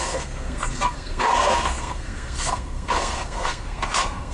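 Hand sanding of a wall's dried acrylic filler with sandpaper: about five uneven scratchy strokes, roughly one a second.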